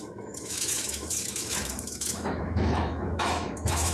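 Kitchen knife sawing through a crustless sandwich and scraping on the aluminium foil beneath, a steady rasping; then, in the second half, louder foil crinkles and a few dull knocks as the cut halves are handled on the foil-lined tray.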